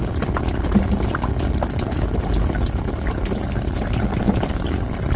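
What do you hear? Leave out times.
Steady rain falling, with many small irregular drop hits and drips ticking through the even hiss.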